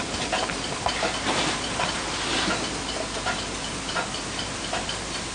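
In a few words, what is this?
wall clock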